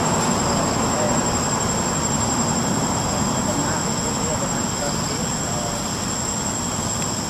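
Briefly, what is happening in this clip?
Insects giving a steady, high-pitched drone.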